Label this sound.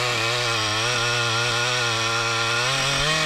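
chainsaw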